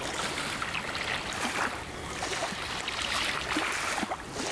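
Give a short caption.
Wind buffeting the microphone: a steady rushing noise broken by frequent brief gusts and thumps, with a low rumble underneath.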